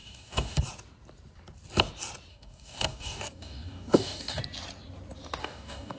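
A few separate knocks and clicks of a knife cutting against a wooden chopping board, then a metal tray set down on a cloth-covered table.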